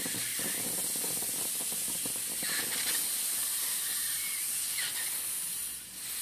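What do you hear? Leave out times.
High-pressure air hissing out as the compressor's fill line is bled down after the airgun cylinder reaches 200 bar.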